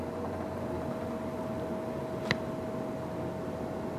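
Steady mechanical hum with one constant tone over a broad hiss, like a fan or other machine running in a room. A single sharp click comes about two seconds in.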